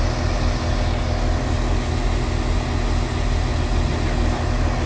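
Northern Ireland Railways Class 4000 diesel multiple unit moving slowly along the platform, its underfloor diesel engines running with a steady low drone.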